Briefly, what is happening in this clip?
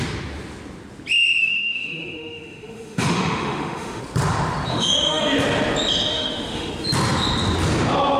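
Indoor volleyball rally.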